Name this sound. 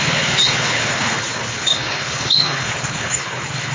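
ambience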